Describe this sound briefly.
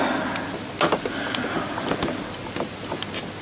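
Light clicks and short rattles of parts being handled in a scooter's engine bay.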